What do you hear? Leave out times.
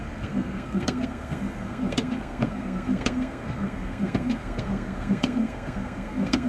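Car cabin noise while driving slowly on snow-covered streets.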